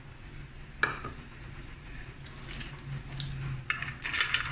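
Light clatter and clicks of plastic kitchenware being handled: one sharp click about a second in, then a run of small clicks and rattles near the end, over a steady low hum.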